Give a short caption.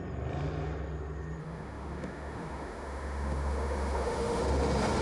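Greater Anglia diesel multiple unit approaching along the platform, its engine drone and wheels on the rails growing steadily louder.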